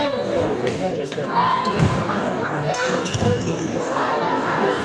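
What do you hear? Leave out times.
Volleyball match in a school gym, echoing: many overlapping voices of players and spectators calling out, with thumps of the ball being bounced and struck.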